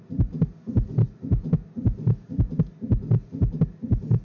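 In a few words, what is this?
heartbeat sound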